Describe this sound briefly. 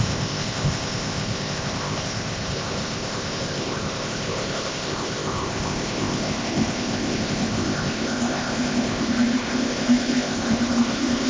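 Steam hissing steadily from the Ffestiniog Railway's George England saddle-tank locomotive Palmerston, slowly growing louder.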